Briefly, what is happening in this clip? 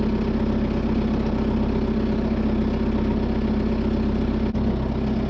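Kubota tractor's diesel engine idling steadily, with a few short metallic clicks and clanks as the front attachment frame is worked on.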